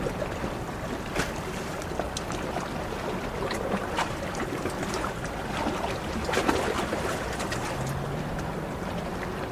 Sc Puerto Gandia Autoriza, Valencia, España - Noche junto al puerto de Gandía zona de Pescadores
Noche en el puerto de Gandía, en una zona donde se suelen poner pescadores, esta noche había unos señores pescando. Donde se ponen los pescadores es una zona rocosa y aunque al ser puerto el movimiento del agua es tranquilo, los pequeños movimientos de agua que chocan en la zona rocosa hace sonar esos gorgoritos de agua y los pequeños choques de olas. Está cerca del paseo marítimo y al ser una zona turística, se puede escuchar un poco de fondo el sonido de la vida del paseo.